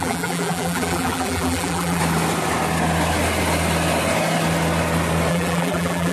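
Rice combine harvester running steadily, a constant engine hum with a broad rushing noise over it. It cuts off suddenly near the end.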